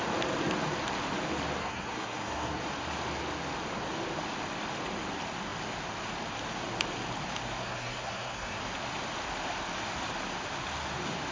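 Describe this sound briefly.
Shallow river water rushing and splashing over rocks and gravel in a riffle: a steady, even rushing.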